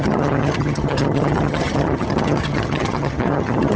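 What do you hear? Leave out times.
Electric mountain bike riding fast over a rocky dirt trail: tyres crunching over gravel and stones, the bike rattling and knocking over the bumps, with wind buffeting the microphone.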